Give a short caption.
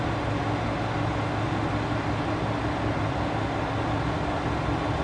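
Diesel railcar engines running with a steady low hum as a KiHa 189 series train creeps into the station.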